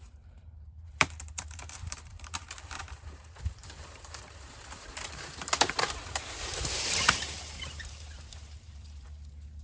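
A partly cut hedgerow tree trunk being pulled over by hand: a run of creaks and sharp cracks of splitting wood, building to a rush of breaking branches and a loud crack about seven seconds in. The trunk snaps off instead of bending over at the cut, a failed attempt at laying it.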